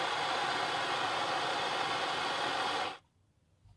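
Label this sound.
hiss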